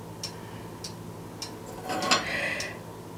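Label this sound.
ticking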